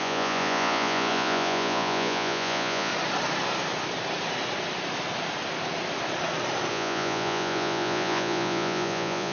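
A motor vehicle engine running nearby, swelling louder twice, about one and a half seconds in and again near the end, as if passing.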